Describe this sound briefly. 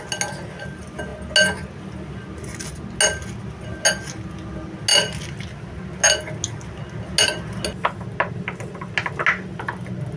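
Metal fork clinking against a glass mixing bowl while tossing shredded cabbage and cucumber salad.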